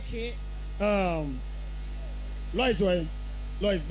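Steady electrical mains hum runs under a voice calling out over a microphone. There are two long calls, each falling in pitch, and a third starts near the end.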